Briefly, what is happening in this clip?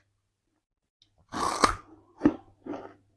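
Raw sugarcane being chewed: scattered short crunches and crackles of the fibrous cane.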